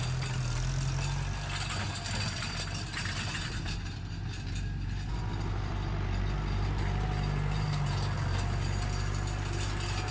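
Massey Ferguson tractor's diesel engine running steadily while pulling a grass harrow and seed broadcaster across a field. It dips slightly about halfway through, then comes back strong.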